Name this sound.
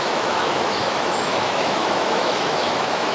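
ambience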